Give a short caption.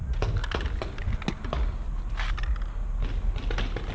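Paintball markers firing during a game: an irregular string of sharp pops and smacks.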